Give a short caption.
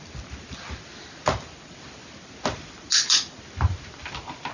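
Scattered light clicks and soft knocks as the dog moves about and sniffs near the dish on the rug.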